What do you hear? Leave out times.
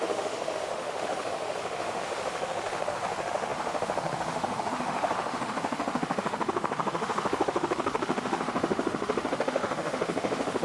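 Medical helicopter's engine and rotor running steadily, slowly getting a little quieter.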